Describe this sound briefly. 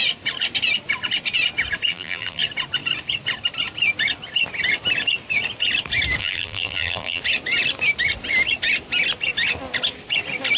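Quail calling: a fast, unbroken run of short, high chirping notes.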